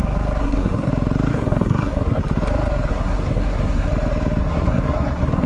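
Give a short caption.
250 cc single-cylinder dual-sport motorcycle being ridden off-road, its engine note rising and falling again and again as the throttle is opened and closed.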